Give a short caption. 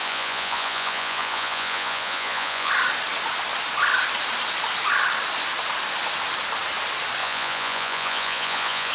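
Steady rain falling on leaves and surfaces, an even hiss. A few brief, higher-pitched sounds stand out over it.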